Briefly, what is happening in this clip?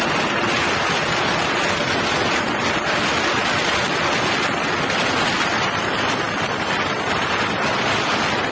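Wind buffeting the microphone of a motorcycle-mounted camera at riding speed, loud and steady, with the Yamaha RX-King's two-stroke single-cylinder engine faintly audible underneath, its note drifting slightly in pitch as the speed changes.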